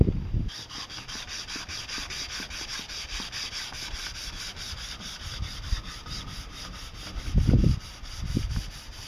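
Hand sanding: a folded sheet of sandpaper is rubbed rapidly back and forth around an upright tube post, a steady rhythmic scratching of about four to five strokes a second. A few dull thumps come near the end.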